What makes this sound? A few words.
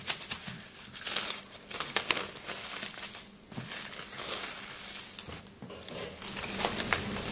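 plastic wrap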